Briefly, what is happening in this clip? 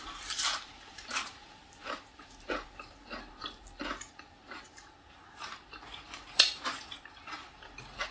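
A person chewing and biting crunchy fresh leaf wraps and raw greens: many small, irregular crunches and clicks.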